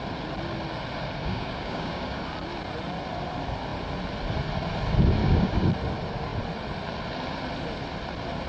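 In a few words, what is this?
jet airliner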